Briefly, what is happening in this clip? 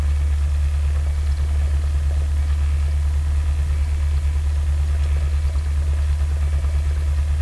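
Cessna 172's piston engine and propeller running steadily at low power, heard from inside the cockpit as an even, low drone.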